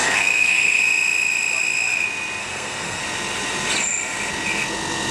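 MSI ChamferMate chamfering machine's turning head cutting a chamfer on the end of a hand-fed metal bar: a loud, high-pitched cutting squeal for about two seconds, then quieter running, with a brief second squeal about three and a half seconds in.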